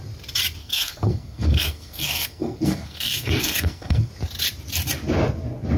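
Knife cutting fresh coconut meat into small pieces: a run of short scraping cuts, about three a second, stopping suddenly just before the end.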